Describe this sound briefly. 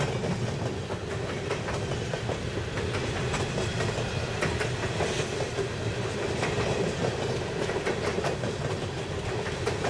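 Freight train's open-top hopper cars rolling past close by: a steady rumble of steel wheels on rail with a continual clickety-clack of wheels clacking over the track.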